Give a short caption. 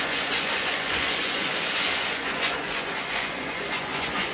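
Electric dog grooming clippers running steadily, buzzing and hissing as they cut through the coat.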